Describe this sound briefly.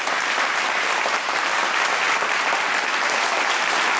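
Audience applause.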